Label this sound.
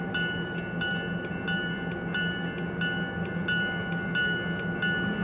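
locomotive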